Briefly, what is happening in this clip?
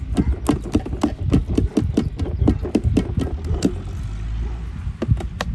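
Mashed potato and chopped greens being worked by hand in an enamel bowl.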